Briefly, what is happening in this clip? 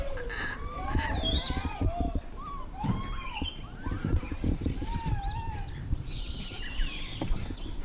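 Japanese macaques calling.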